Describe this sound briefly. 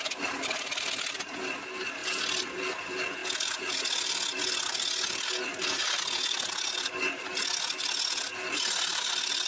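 Wood lathe spinning a wet elm blank while a gouge cuts it, a continuous rough cutting and scraping of green wood with the lathe motor's steady hum underneath. The cut lets up briefly now and then.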